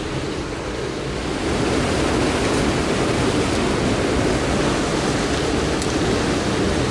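A steady rushing noise that grows a little louder about a second in.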